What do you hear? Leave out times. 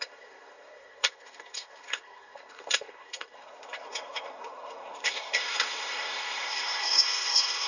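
Light clicks and taps of a tape measure and pencil handled on a wooden workbench.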